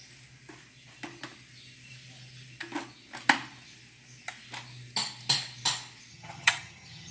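Plastic parts of a Mondial stick vacuum being snapped and pushed together: a string of sharp clicks and knocks as the dust cup, handheld body and floor nozzle are fitted back into place, coming more often in the second half, over a steady low hum.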